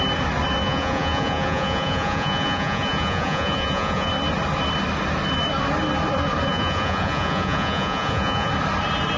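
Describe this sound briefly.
Fire engine's engine running with a steady string of high beeps from a vehicle warning beeper.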